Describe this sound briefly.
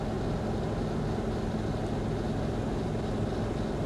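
Passenger train passing: a steady rumble of coaches rolling by.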